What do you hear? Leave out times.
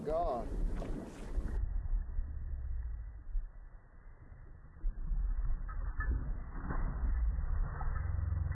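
Wind buffeting the microphone of a camera mounted on a bass boat, with water slapping the hull and many short knocks.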